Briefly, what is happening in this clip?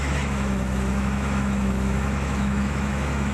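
Hydraulic excavator's diesel engine running steadily under load while the bucket digs and lifts wet mud.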